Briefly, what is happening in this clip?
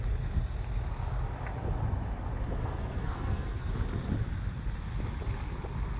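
Wind buffeting the microphone and low road rumble from a moving bicycle, steady throughout.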